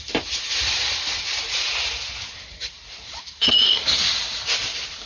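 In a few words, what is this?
clinking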